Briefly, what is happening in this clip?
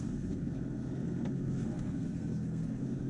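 A small pilothouse boat's engine running steadily underway, with the hull moving through choppy water and wind buffeting the microphone.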